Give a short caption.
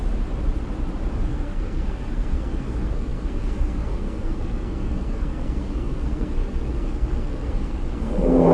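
Steady low background rumble and hiss of room noise with no speech.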